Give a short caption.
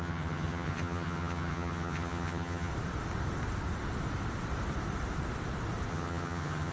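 River water pouring over a weir in a steady rush.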